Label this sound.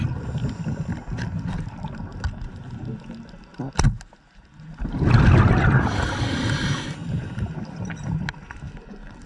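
scuba regulator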